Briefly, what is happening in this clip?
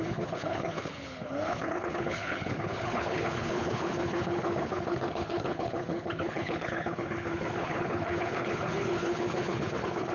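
Car engine revving hard while drifting, with tyres squealing.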